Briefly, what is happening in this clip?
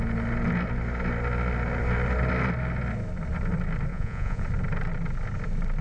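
Yamaha WaveRunner jet ski engine running at speed, a steady loud drone with the rush of water from the wake.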